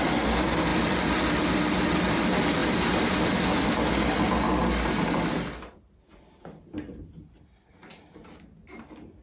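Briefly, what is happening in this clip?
1957 Singer 201K23 sewing machine running steadily under its electric motor.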